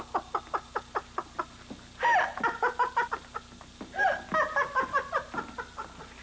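Villainous laughter in rapid 'ha-ha-ha' bursts, in three bouts that die away near the end.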